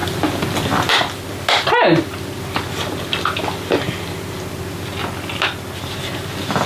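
Scattered light clicks and knocks of a meal being eaten: spoons on metal plates and a plastic sauce bottle being handled.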